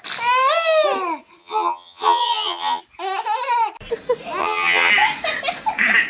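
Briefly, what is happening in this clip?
A toddler girl's high-pitched wail that turns into a run of short, bright laughs.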